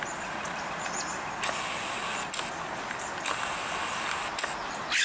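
Steady background hum of road traffic, with a few faint clicks and a brief crackling rustle near the end.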